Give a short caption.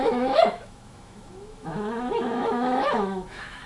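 Small dog making drawn-out, wavering, talk-like whining vocalisations in two bouts.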